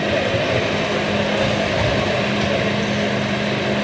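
Steady low hum over even background noise, with one short thump at the very start.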